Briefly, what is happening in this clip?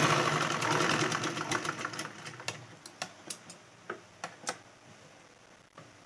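Black domestic straight-stitch sewing machine stitching a seam through cloth. It runs briefly, pauses.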